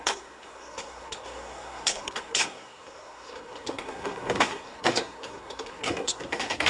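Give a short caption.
Irregular metallic clanks and knocks from the coupling gear between two carriages of a moving Sóller railway train, over the running noise of wheels on the track.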